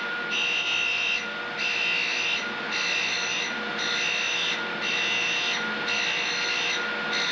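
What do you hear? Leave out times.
Tool and cutter grinder motor running with a steady hum while a countersink is ground on a cup wheel.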